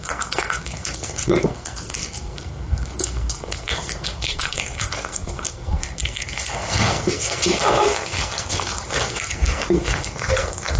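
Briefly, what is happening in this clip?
Poodle eating soft dog cake off a ceramic plate: quiet chewing and biting with many small clicks, as it works the last crumbs off the plate.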